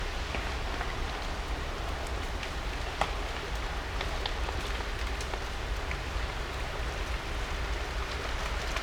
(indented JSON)
{
  "title": "path of seasons, first pond, park, maribor - ice flux",
  "date": "2014-02-05 17:55:00",
  "latitude": "46.57",
  "longitude": "15.65",
  "timezone": "Europe/Ljubljana"
}